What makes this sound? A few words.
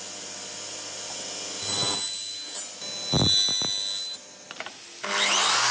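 miter saw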